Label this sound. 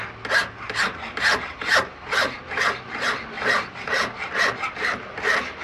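hand file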